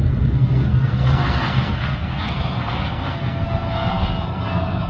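Jet airliner engines at takeoff power: a steady low rumble, joined a little over a second in by a brighter hiss and a faint steady whine.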